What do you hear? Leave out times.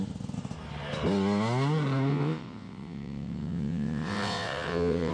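Two-stroke dirt bike engine revving hard and backing off again and again, its pitch climbing and falling as the throttle is opened and closed, with short drops in loudness between pulls.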